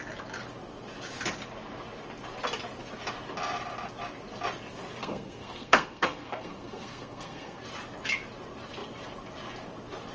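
Eggs being tapped and cracked against a bowl, scattered light taps and clicks with two sharp knocks in quick succession a little past halfway.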